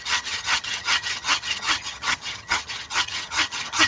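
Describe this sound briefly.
A hand saw cutting through the trunk of a dead tree in rapid back-and-forth strokes.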